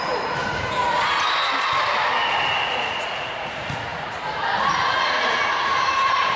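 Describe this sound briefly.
Volleyball match noise in a gymnasium: a continuous din of players' and spectators' shouting and calling, with the ball being hit and sneakers squeaking on the hardwood floor, echoing in the hall.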